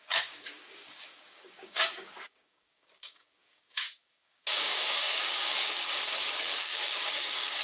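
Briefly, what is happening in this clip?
Wrench and metal tooling clicking and clinking on the lathe's toolpost and cross-slide.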